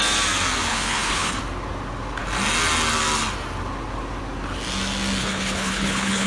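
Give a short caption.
Oscillating multi-tool fitted with a rigid scraper blade, running with a steady buzz while the blade scrapes peeling enamel paint off the wood.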